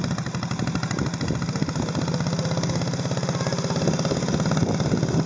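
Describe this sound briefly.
The 5 hp Briggs & Stratton Model 14 single-cylinder engine of a 1949 Tiger PTD5 garden tractor runs steadily with a fast, even beat as the tractor drives along pulling a loaded trailer.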